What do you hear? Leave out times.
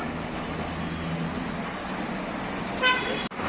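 Busy city road traffic, with motorbikes and cars passing and several short horn toots.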